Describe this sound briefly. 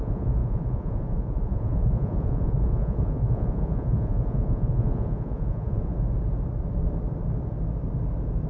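Steady road and engine noise of a car driving on a highway, heard from inside the car.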